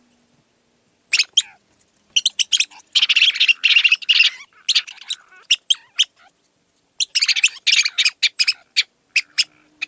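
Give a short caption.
Mouse squeaking.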